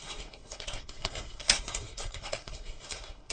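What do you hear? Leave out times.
Computer keyboard typing: an irregular run of quick key clicks.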